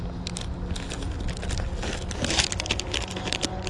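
Rummaging in the zippered pocket of a fabric tackle backpack: rustling, with clusters of short crackling clicks as a plastic soft-bait bag is handled.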